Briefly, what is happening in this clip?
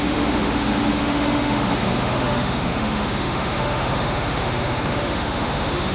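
Tractor engine running steadily under load while the tractor drives through floodwater. Its tyres churn and splash the fast-flowing water into a continuous rush.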